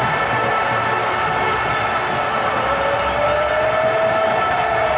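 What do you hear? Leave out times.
A loud, steady drone of several held tones.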